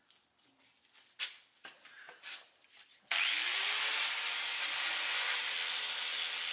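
A few light knocks, then about halfway through an angle grinder switches on, its whine rising as the motor spins up, and it grinds the cast iron casting with a steady, loud hiss. The grinding cleans excess metal off a freshly poured cast iron cylinder head.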